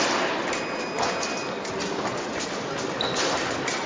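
Women's foil bout: blades clicking together and fencers' feet stamping on the piste, echoing in a large hall, with a loud burst right at the start and a few brief thin high tones.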